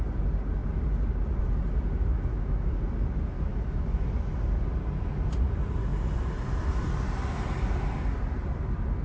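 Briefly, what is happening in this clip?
Car driving steadily along a city road.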